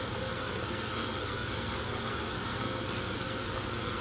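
Steady low mechanical hum with a fast, even rattle from the shaking of a plastic tub of sand, the simulated earthquake running on without change.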